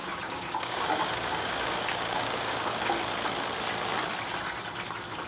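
Electric fillet knife running as its blades saw through a deep-fried pork tenderloin. It starts about half a second in and then runs steadily.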